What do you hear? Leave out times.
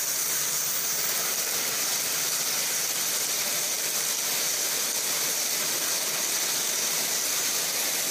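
Model electric freight train running past on model track.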